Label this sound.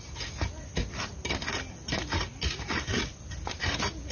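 digging spade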